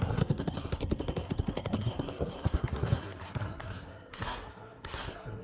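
Sustained automatic gunfire from a belt-fed machine gun, starting suddenly about a third of half a second in with rapid shots, then thinning to a few short bursts in the last second and a half.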